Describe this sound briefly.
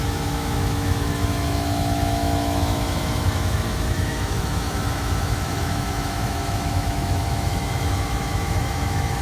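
CNC stone machining center's spindle running a tool along the edge of a marble countertop under a water-coolant spray: a steady machine whine of several pitches over a constant hiss of water and grinding.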